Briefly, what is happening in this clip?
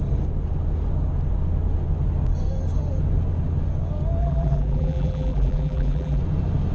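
Steady road and engine rumble inside a car cruising at motorway speed, low and unchanging throughout.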